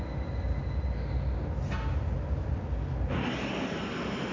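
Steady low rumble of glassblowing-studio machinery, with a sharp knock about one and a half seconds in and a loud hiss that starts about three seconds in and lasts about two seconds.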